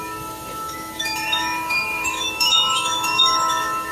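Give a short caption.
Hand-held cylindrical wooden wind chime swung gently.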